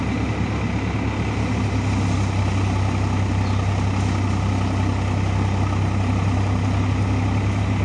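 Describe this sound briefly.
Tractor diesel engine running steadily under load, driving a paddy thresher, with the thresher drum and straw blower whirring over a strong, even low hum.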